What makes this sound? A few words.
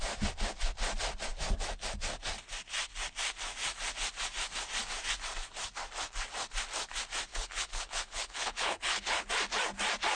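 scrub brush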